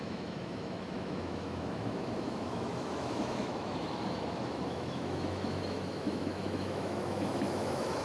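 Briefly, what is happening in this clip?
A 750 mm narrow-gauge steam train moving away along the track: a steady rumble of its coaches.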